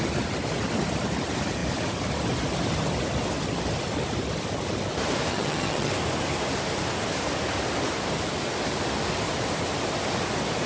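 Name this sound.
floodwater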